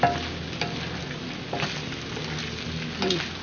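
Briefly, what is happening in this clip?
Strips of pork sizzling in hot oil in a steel wok while a wooden spatula stirs and scrapes them, with sharp pops and crackles of spitting fat.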